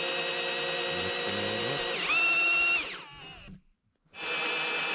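Ryobi cordless drill boring a hole into a wooden board. The motor whines steadily, jumps up in pitch about two seconds in, stops and winds down about a second later, then starts again near the end.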